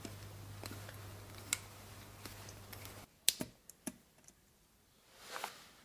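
Small metal clicks and ticks of needle-nose pliers gripping and turning a Schrader valve core in a wheel's valve stem, the sharpest clicks about three and a half seconds in. A faint steady hum runs under the first half and a short soft rush of noise comes about five and a half seconds in.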